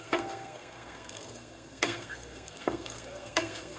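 Egg-dipped bread slice sizzling in ghee in a non-stick pan. A wooden spatula scrapes and knocks against the pan about four times as the slice is turned over.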